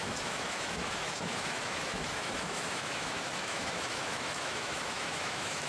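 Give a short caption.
Heavy rain falling, a dense steady hiss.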